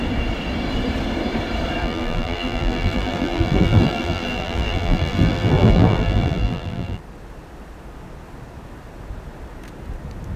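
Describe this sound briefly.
Virgin Class 390 Pendolino electric train rolling slowly past over station pointwork: a steady whine of several tones from its electric traction over the rumble and clatter of its wheels.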